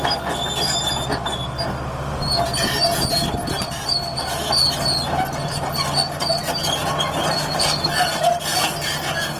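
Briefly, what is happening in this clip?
Komatsu D65P crawler bulldozer's diesel engine running steadily under load as it pushes dirt, with the steel tracks squealing and clanking.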